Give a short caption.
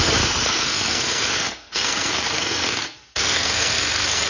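Large air impact wrench hammering in four bursts with short pauses between them, turning the forcing screw of a hub puller to draw a wheel hub off a semi-trailer axle.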